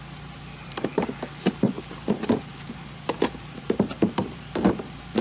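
Irregular knocks and clunks, a dozen or so over several seconds, as a battery and gear are set down and shifted inside a plastic-and-foam Igloo cooler, over a steady low hum.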